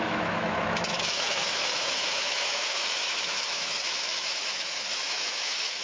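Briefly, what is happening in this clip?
Machinery engine running steadily, with a long stretch of loud gritty hiss as sand and gravel pour from a telehandler bucket into a mixer hopper.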